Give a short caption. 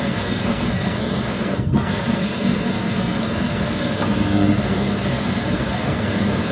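Hoover Nextra HNWL 7146 front-loading washing machine tumbling a duvet through water in its wash cycle: a steady watery hiss and swish over a low motor hum.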